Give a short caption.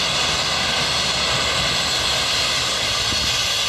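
Jet airliner's engines running as the aircraft rolls along the ground.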